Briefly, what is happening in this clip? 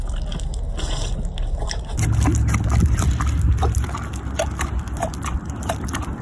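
Wild mustang chewing a mouthful of wet feed mash with its mouth open.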